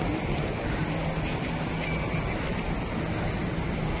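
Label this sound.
insects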